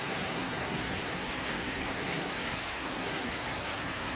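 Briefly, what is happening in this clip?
Typhoon rain and wind: a steady, even rushing noise of heavy driving rain with the storm wind, holding level throughout without a break.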